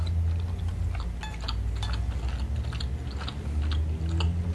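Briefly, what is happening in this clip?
A person chewing boiled beef pelmeni close to the microphone, with soft wet mouth clicks, over a steady low hum.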